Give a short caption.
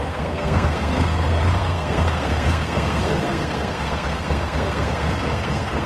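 Long-tail boat engine running steadily under way, a low drone.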